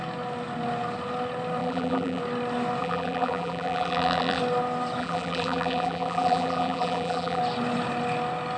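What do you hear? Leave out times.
Silage harvester chopping standing maize and blowing it into a trailer, with a tractor's engine running alongside: a steady machine drone with a constant humming tone.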